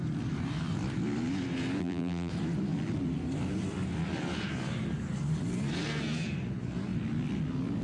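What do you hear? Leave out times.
Motocross bike engines revving on a dirt track, their pitch rising and falling over and over as the throttle is opened and closed through the jumps.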